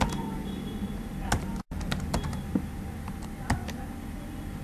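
Computer keyboard keys clicking, a few separate keystrokes spread out, over a steady low background hum. The sound cuts out completely for an instant just before two seconds in.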